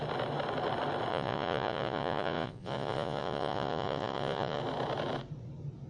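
A loud, even rushing noise, like static, lasting about five seconds with a brief break about two and a half seconds in, over a steady low hum.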